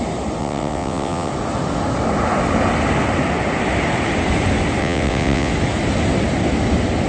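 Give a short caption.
Ocean surf: small waves breaking and washing up a sandy beach.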